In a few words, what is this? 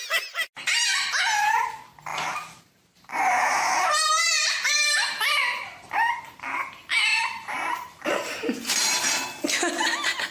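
dog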